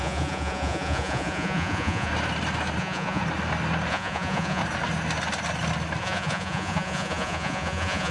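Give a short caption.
Diesel engine of heavy road-building machinery running steadily at a low, even drone.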